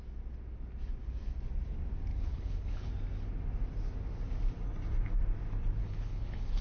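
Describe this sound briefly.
A car driving along.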